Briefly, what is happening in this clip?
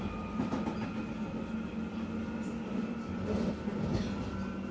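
London Underground 1996 Tube stock train accelerating from a standstill.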